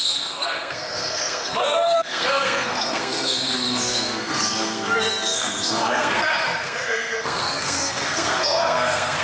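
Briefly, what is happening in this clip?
Basketball bouncing on a hard court floor during a pick-up game, with sneakers squeaking and indistinct player voices, echoing in a large gym hall.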